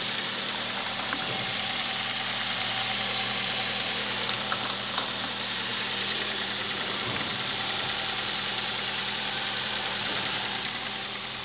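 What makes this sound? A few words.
car engine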